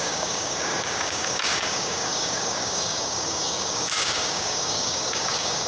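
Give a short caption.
Airsoft guns firing single shots in woodland.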